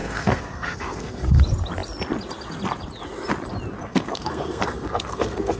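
Dogs and people walking on a dirt path through long grass: scattered footsteps and rustling, with a dull thump a little under one and a half seconds in. Faint bird chirps sound in the middle.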